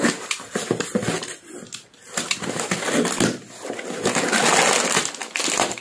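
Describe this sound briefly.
A cardboard parcel being opened by hand, with irregular rustling and scraping of the flaps and packing.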